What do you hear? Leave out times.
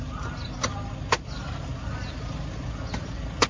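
Cleaver chopping the husk off a young green coconut on a wooden block: about eight sharp, irregular chops, over a steady low rumble.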